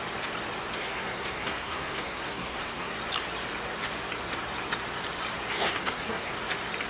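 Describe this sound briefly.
Eating noodles with chopsticks.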